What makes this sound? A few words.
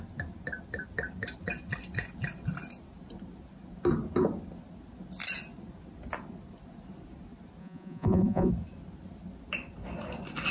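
pouring liquid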